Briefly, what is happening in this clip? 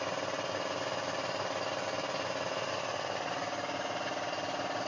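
Pneumatic hand tool running with a steady mechanical buzz.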